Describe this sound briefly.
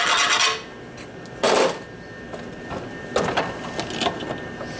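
Hand file rasping in fast strokes along the plate slots of a Harley-Davidson shovelhead clutch basket clamped in a vise, filing off burrs that the clutch plates have worn in, notches that make for hard shifts. The filing runs in two long spells with a short break between them.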